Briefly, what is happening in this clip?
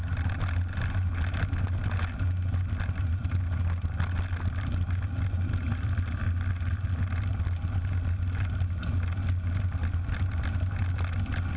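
Wind buffeting the microphone of a camera on a mountain bike rolling fast down a gravel track, a steady low rumble, with the tyres crunching over loose stones and frequent small rattles and clicks from the bike on the rough surface.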